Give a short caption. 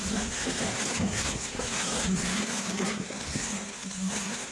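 Background bustle with scattered footsteps and small clicks, and faint distant voices murmuring.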